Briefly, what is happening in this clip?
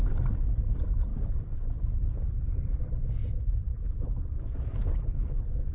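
Vehicle driving along a dirt forest road: a steady low rumble of engine, tyres and wind buffeting the camera microphone, with occasional light knocks and rattles from bumps in the road.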